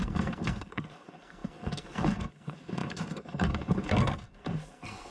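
A loaded folding canoe being pushed off a rocky shore: irregular knocks and scrapes of the hull and gear, with lapping water and wind on the microphone.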